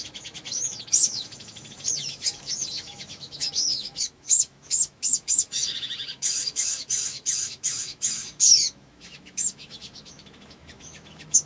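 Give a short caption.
Sunbird singing in long runs of rapid, high-pitched twittering and trills.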